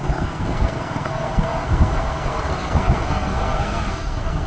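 Trail motorcycle engine running at low speed up a rough stone macadam track, with irregular low knocks as the bike jolts over the loose rocks.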